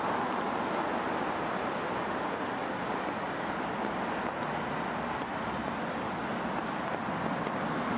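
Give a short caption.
Heavy rain falling steadily on pavement and foliage, a dense even hiss.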